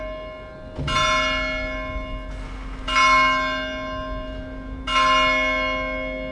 Sound effects > Other
Clocher Tour de L'Horloge MS RAW - 2025 04 02 Rivesaltes 08h02
Subject : Recording a bell of the "Tour De L'horlogue" in rivesaltes Date YMD : 2025 04 02 Location : Rivesaltes 66600 Pyrénées-Orientales, Occitanie, France. Hardware : Zoom H2N MS RAW mode. Weather : Grey Sky, Little to no wind. Processing : Trimmed and Normalized in Audacity.
Morning, Pyrenees-Orientales, 2025, Occitanie, Southern-France, H2n, 66600, France, Rivesaltes, South, MS, Zoom